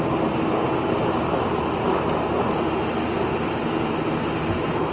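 Steady mechanical hum with a low drone, even throughout and without distinct clicks or strokes.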